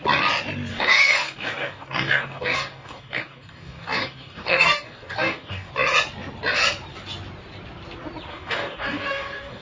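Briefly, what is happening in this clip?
Hungry pigs squealing in loud, irregular bursts at feeding time, with chickens clucking among them.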